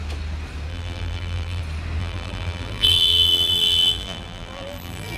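Low rumble of street traffic, with a vehicle horn honking once, loud and high-pitched, for about a second a little past the middle.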